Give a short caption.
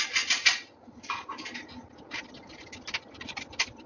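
Screwdriver working the screws on a ceiling fan's metal blade brackets: bursts of rapid scratchy clicking, with metal parts scraping as the brackets are handled.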